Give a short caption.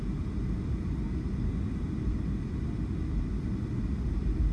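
Steady low rumble of a Boeing 757-300 with its Rolls-Royce RB211 engines at low, even thrust, as while taxiing, with a faint steady whine above it.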